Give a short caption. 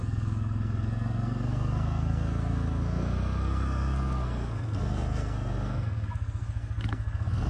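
2007 Yamaha Kodiak ATV's single-cylinder engine running steadily loud while the quad works a plow through deep snow. Its pitch rises and falls.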